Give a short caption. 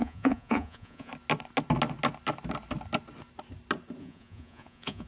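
Light clicks and knocks of a hard plastic toy figure being hopped along wooden blocks and tabletop props to act out walking.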